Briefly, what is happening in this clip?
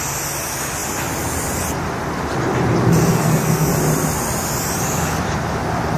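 Aerosol spray-paint can hissing as black outline lines are sprayed.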